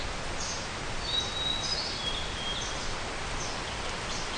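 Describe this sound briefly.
Steady rushing of water.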